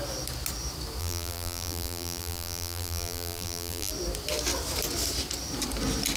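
A cricket chirping steadily in short high chirps about twice a second, over a low hum. Now and then there are small sharp clicks and taps from handling the battery and soldering iron on the bench.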